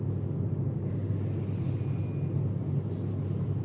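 Steady low hum of room background noise.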